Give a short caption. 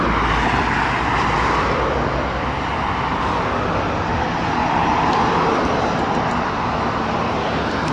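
Boeing 737-400 jet engines (CFM56-3 turbofans) running loud and steady, with a slow wavering whoosh.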